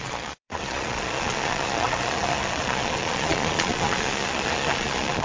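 Car running along a gravel road, heard inside the cabin: a steady rumble of engine and tyres on loose gravel. The sound cuts out completely for a moment about half a second in, then carries on.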